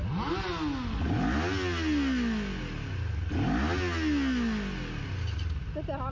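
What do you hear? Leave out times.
Motorcycle engine idling, with throttle blips that rise and fall in pitch.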